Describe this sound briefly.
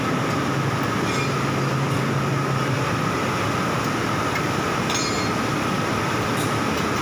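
Steady industrial din of machinery in a steel plant's continuous casting bay.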